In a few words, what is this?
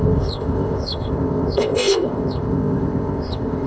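chick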